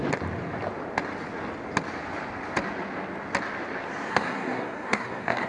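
Ice hockey rink noise heard from the goal, a steady hiss, with a sharp tick repeating evenly about every four-fifths of a second.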